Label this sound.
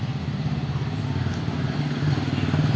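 vehicle engine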